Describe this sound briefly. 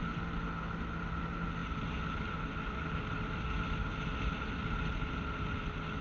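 Sea-Doo jet ski engine under throttle, heard from the rider's seat.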